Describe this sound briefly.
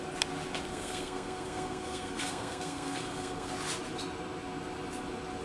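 Soft scuffling, licking and mouthing sounds of an adult dog and a puppy playing on a fleece mat, with scattered small clicks.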